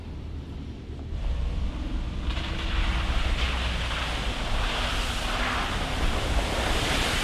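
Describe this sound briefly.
Ford F-150 Tremor pickup driving off-road on dirt and mud tracks: engine and tyre noise with wind on the microphone. The sound changes abruptly several times.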